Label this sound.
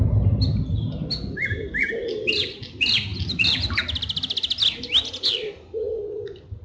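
bird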